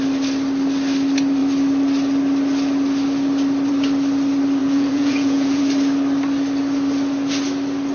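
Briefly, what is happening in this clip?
Diesel railcar's engine under power as the train pulls away from the station.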